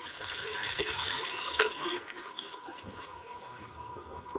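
Wooden spatula stirring chicken and vegetables in a non-stick kadai, with a faint frying sizzle and a few light knocks and scrapes of the spatula on the pan.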